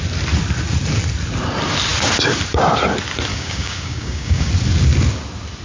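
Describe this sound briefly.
Soft, irregular rustling of a cotton shirt sleeve and hand movements close to a binaural microphone.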